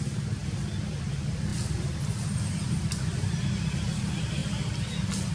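Steady low rumble, with a few faint clicks over it.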